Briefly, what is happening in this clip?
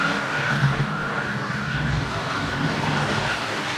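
Model train locomotive running on its track: a steady motor whir and wheel rattle with a faint wavering whine.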